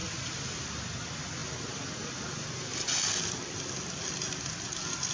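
Steady outdoor background hiss with a low engine-like hum under it. About halfway through there is a brief burst of rustling noise.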